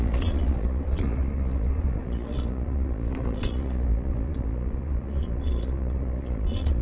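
Irregular light metallic clinks and ticks, a dozen or so, the sharpest about half a second and three seconds in, as the steel parts of a homemade bicycle gear-changer are handled: a sprocket cassette pushed along its spring-loaded rod against welded nail arms. A low steady rumble runs underneath.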